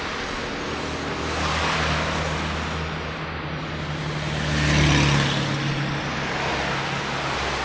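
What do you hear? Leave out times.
Low rumbling drone.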